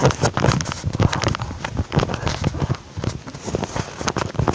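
Irregular knocks, taps and rubbing right at the microphone, from a handheld phone being shaken about, with a few louder thumps among them.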